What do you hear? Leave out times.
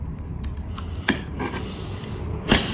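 Small metal clicks and taps from a Baldwin 6020 mortise lock's parts and a screwdriver on its open metal case while the internals are worked into place.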